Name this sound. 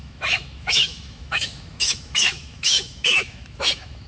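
bird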